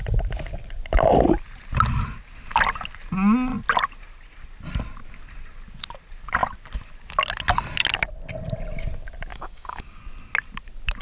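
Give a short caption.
Water sloshing and gurgling around a camera held half-submerged at the waterline, in irregular bursts with sharp splashy clicks and bubbling.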